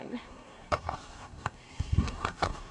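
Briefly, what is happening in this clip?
A toy horse's cardboard-and-plastic blister pack being handled on a cloth-covered table: scattered light clicks and taps.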